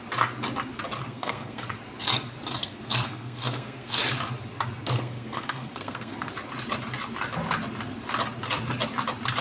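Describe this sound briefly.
Yogurt and spice marinade being stirred briskly in a steel bowl.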